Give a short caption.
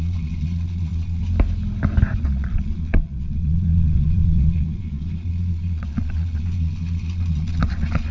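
Yamaha FX Cruiser SVHO jet ski's supercharged four-cylinder engine idling steadily on its trailer, running for a freshwater flush.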